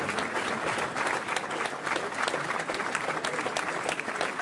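Audience applauding, many hands clapping at once.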